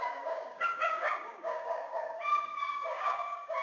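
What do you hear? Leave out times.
Several small dogs barking and yipping continuously, their high calls overlapping one another.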